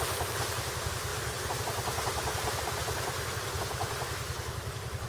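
Wind buffeting the microphone: a steady low rumble under a high hiss. Faint trains of rapid chirps come through in the background.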